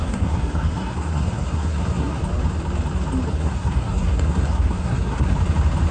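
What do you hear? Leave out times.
Motor vehicle's engine running steadily, a continuous low rumble.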